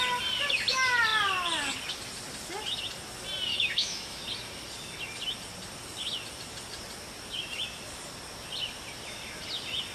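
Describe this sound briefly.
Birds chirping and calling throughout.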